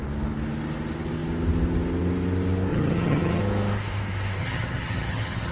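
Four-cylinder engine of an Atalanta sports car pulling along a road, its note rising steadily for about four seconds as it accelerates, then the note drops away.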